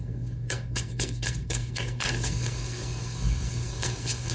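Tarot cards being handled and shuffled by hand: a faint run of light card slaps about four a second, then a few more near the end, over a low steady hum.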